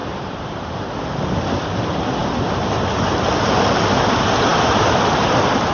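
Steady rushing noise, like surf, under a channel intro, swelling slowly for about six seconds and then fading out quickly.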